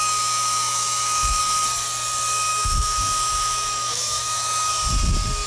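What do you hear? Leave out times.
Small LED-lit flying spinner toy running, its tiny motor and propeller giving a steady high whine, with three dull thumps.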